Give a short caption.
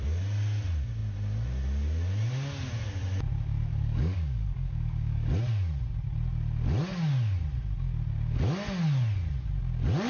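Kawasaki Z1000 SX inline-four engines with aftermarket slip-on exhausts, including Akrapovic cans, idling and blipped in short, sharp revs, the pitch climbing and dropping back each time. Several different bikes are heard one after another.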